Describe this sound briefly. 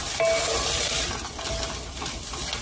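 A wooden spatula stirring diced cooked chicken in an amber glass pot, the meat frying with a faint sizzle in a little oil.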